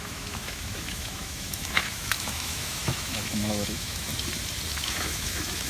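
Squid heads and tentacles deep-frying in a pot of hot oil, a steady sizzle. A few sharp metal clicks come about one and a half to two and a half seconds in as a long spoon works in the pot, lifting the fried pieces out.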